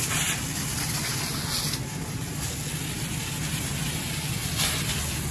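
Steady low rumble of a fire engine running to pump water, under the rushing hiss of a hose stream spraying onto burning debris. A few sharp crackles from the fire come through about four and a half seconds in.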